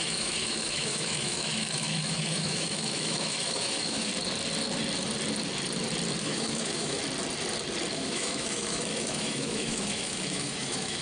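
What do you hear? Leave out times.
O-scale model locomotive chassis running on track.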